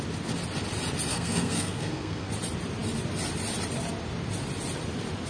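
Knit gloves rubbing and squeezing a soft foam squishy toy, giving faint, scratchy rustles that come and go in short strokes over a low background hiss.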